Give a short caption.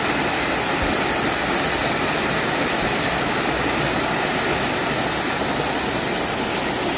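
Creek water rushing over rocks in shallow rapids, a steady hiss of flowing water.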